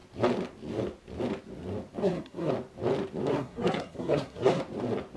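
Toy monster truck pushed rapidly back and forth, its paint-wet rubber tyres scraping and rubbing over paper in about three strokes a second.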